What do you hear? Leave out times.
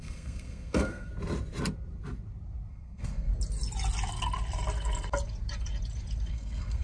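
A few sharp clicks and knocks.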